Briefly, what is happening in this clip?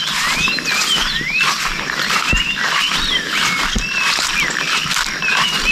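A chorus of many short chirping calls, each a quick rising-and-falling note, overlapping without pause.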